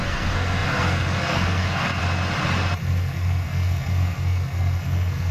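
Heavy military truck's diesel engine running: a deep, steady hum that takes on a regular pulse of about three beats a second about halfway through, when the hiss above it drops away.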